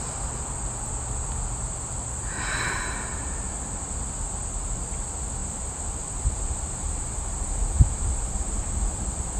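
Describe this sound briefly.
Insects trilling in a steady, unbroken high-pitched chorus.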